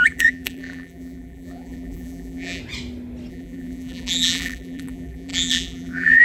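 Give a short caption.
Indian ringneck parakeet squawking and chirping.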